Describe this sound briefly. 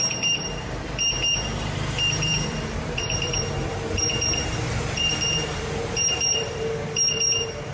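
Bosch induction hob's timer alarm beeping.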